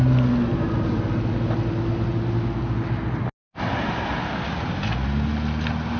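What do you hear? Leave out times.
Cars pulling away one after another through an intersection, their engines revving up and falling back as each accelerates past, over the hiss of tyres on the wet road.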